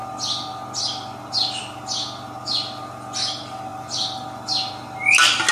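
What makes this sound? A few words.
bird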